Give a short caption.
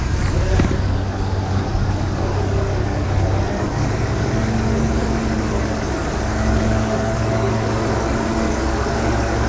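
Outdoor ambience.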